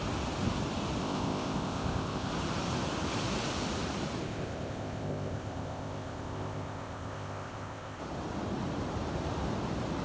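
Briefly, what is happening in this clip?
Ocean surf breaking and washing up a sandy beach in a steady wash, with wind on the microphone.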